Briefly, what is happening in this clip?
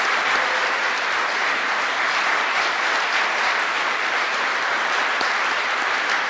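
Audience applauding steadily.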